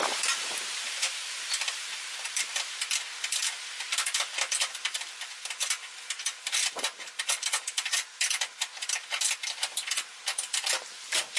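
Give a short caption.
Irregular metallic clinks and clicks of hand tools and hardware against a steel truck frame, sometimes in quick runs of several clicks.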